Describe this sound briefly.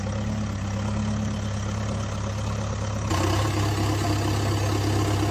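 Steady engine-idling sound, a low even hum of the kind played by a toy excavator's sound unit or laid over as an effect.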